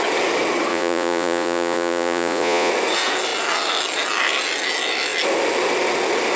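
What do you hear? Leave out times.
Fanfer electric jointer planing hardwood boards fed over the cutterhead with a push block, the cutting noise changing from pass to pass.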